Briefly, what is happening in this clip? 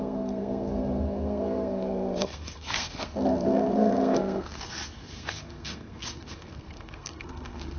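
Black kitten growling over a corn cob it is biting at.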